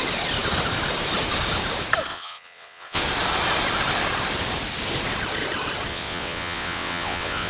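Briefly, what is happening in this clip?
Angle grinder with a cut-off disc cutting steel rod.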